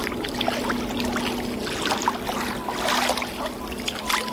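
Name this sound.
kayak splashing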